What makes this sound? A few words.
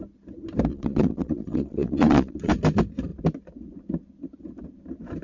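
handling noise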